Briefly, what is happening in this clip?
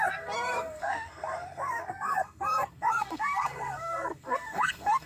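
Month-old Gultair (gull terrier) puppies whining and yelping without a break.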